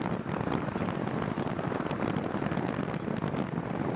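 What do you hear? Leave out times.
Wind buffeting the microphone of a moving bicycle rider: a steady, rough noise with constant crackle.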